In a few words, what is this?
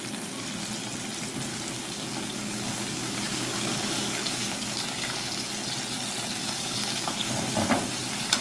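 frying fish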